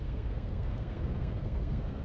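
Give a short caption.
Steady wind noise rushing over the microphone, mixed with a low rumble of wheels rolling on a dirt road behind a four-dog team running at speed.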